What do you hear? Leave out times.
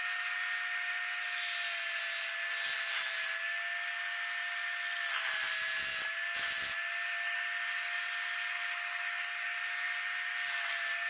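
Electric drill, clamped in a jig as a makeshift wood lathe, running at steady speed with a high whine, while a hand chisel scrapes and cuts the spinning wooden wheel.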